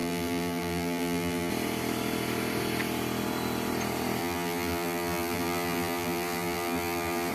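An engine idling steadily, with an even low hum.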